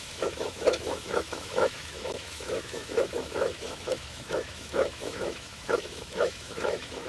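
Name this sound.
stirring food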